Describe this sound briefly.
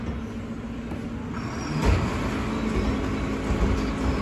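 Mack LEU garbage truck's engine running steadily at the curb.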